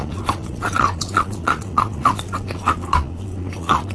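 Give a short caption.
A lump of chalk being bitten and chewed close to the microphone: a dense, irregular run of short crisp crunches, with a steady low hum underneath.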